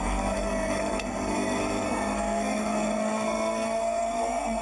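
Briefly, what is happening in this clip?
Rally car engine heard from inside the cockpit, pulling hard along the stage with the revs climbing slowly.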